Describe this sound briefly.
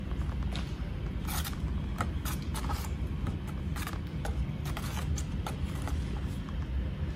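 Foam paint roller being worked back and forth through white primer in a plastic paint tray, making short, irregular, scratchy scraping sounds while it loads with primer. A steady low rumble runs underneath.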